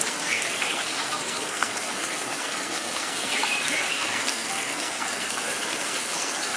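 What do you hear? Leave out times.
Steady running-stream water ambience with scattered short, high chirps through it.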